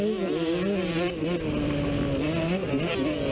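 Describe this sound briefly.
Motocross dirt bike engine being ridden hard, its pitch rising and falling again and again as the throttle is opened and closed through the track's corners and straights.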